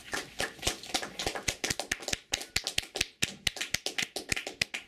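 A few people clapping: quick, uneven handclaps, several per second.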